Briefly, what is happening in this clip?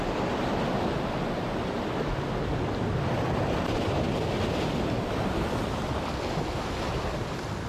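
Small waves surging and washing over the boulders of a rock breakwall.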